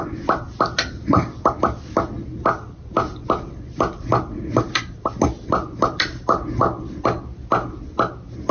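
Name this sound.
mouth pops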